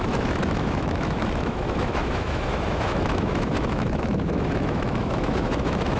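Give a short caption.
Loud, steady wind rush of skydiving freefall buffeting the helmet camera's microphone.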